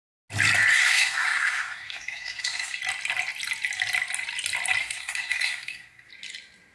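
Milk pouring into a stainless steel mixer-grinder jar, a splashing stream that starts suddenly about half a second in and tails off near the end.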